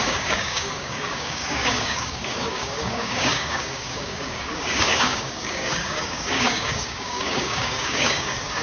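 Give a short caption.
Slot-car racing trucks' small electric motors whining as they race around a multi-lane track.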